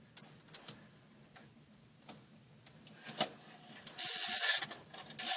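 Fishing reel drag clicking with a few single sharp ticks, then buzzing in two longer runs near the end as a northern pike pulls line off the reel.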